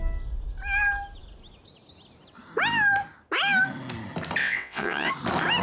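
Kitten meowing: a short faint mew about half a second in, then two clear meows that rise and fall in pitch about two and a half and three and a half seconds in, followed by several more mews.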